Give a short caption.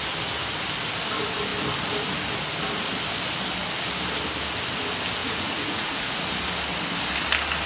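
Heavy rain falling steadily, an even continuous hiss.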